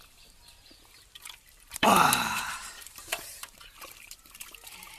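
Muddy water poured from a scoop into a plastic basin of live catfish: dripping and trickling, with one sudden loud slosh about two seconds in.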